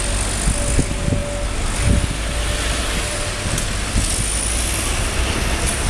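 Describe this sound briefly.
Caterpillar 385C hydraulic excavator working: a steady diesel engine rumble, with a faint on-and-off whine and scattered short knocks.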